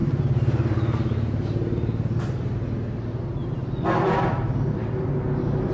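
A motor engine running steadily, with one short, loud toot like a vehicle horn about two-thirds of the way through.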